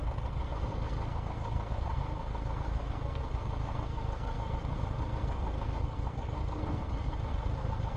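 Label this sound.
aircraft engine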